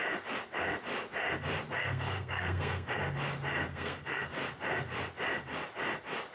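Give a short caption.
Kundalini breath of fire: rapid, even, rhythmic breathing through the nose.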